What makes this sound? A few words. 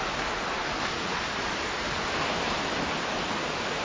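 river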